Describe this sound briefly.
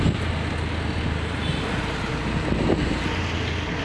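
Wind buffeting the microphone over a steady rumble of road traffic.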